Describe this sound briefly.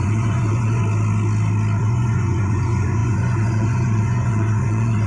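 Tractor diesel engine running steadily as the tractor drives along, heard close up from the driver's seat, with a strong, even low hum.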